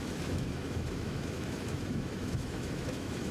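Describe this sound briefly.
Inside the cabin of a BMW M340i Touring driving slowly on wet city streets: a steady low rumble of the turbocharged 3.0-litre inline-six engine mixed with tyre and road noise from the wet tarmac.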